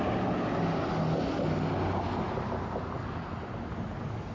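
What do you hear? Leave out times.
Road traffic passing through an intersection: cars driving by, the engine and tyre noise swelling and fading as each one passes.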